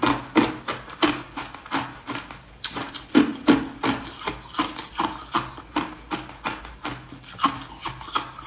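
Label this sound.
ice chewing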